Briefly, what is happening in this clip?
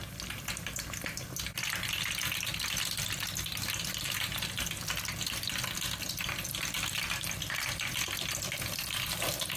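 Mini martabak parcels of filled spring-roll wrappers deep-frying in hot oil, with a steady sizzling and crackling.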